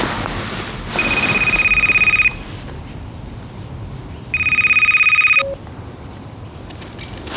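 Phone ringing: two trilling rings about two seconds apart, the second louder and growing as it goes.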